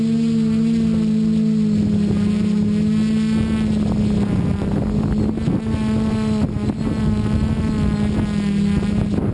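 Multirotor drone's motors and propellers running steadily as it climbs, a strong hum with higher overtones that shift in pitch every few seconds, with wind buffeting the onboard microphone.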